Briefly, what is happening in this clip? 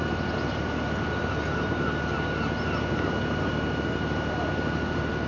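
Steady low drone of a ferry's machinery heard on deck.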